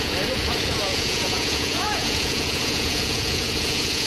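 Engine-driven water pump running steadily, feeding a hose whose jet is washing flood silt off the ghat steps, with the hiss of the water jet over the engine's drone.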